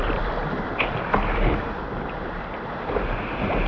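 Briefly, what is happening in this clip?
Sea water splashing and lapping around a kayak being paddled, with wind buffeting the microphone in uneven gusts.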